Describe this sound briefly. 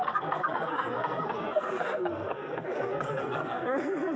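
Audience of men laughing, with many voices overlapping at once.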